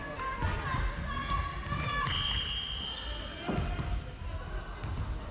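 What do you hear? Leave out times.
Volleyball play in a large indoor sports hall: players' voices calling out, and volleyballs being hit and bounced on the hardwood floor.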